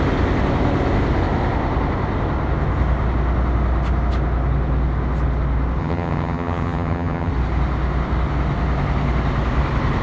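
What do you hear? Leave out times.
Coach bus diesel engine running with a steady low hum.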